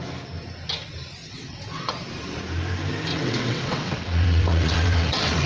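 A metal spoon scooping boiled rice out of a steel strainer, clicking and tapping a few times against the metal, the sharpest tap about five seconds in, with a brief low rumble just before it.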